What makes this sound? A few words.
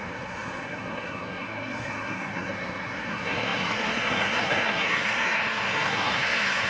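jet engine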